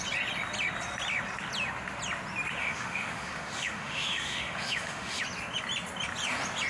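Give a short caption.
Wild birdsong: many short, quick, downward-sweeping chirps from several small birds over a steady background hiss.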